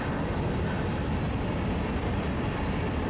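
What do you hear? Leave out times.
Freight train cars, covered hoppers and an autorack, rolling steadily past at close range: continuous loud wheel-on-rail noise with clickety-clack, and high-pitched wheel squeal at times.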